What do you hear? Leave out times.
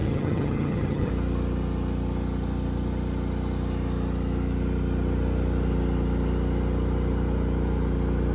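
Predator 3500 inverter generator's single-cylinder engine running steadily under electrical load.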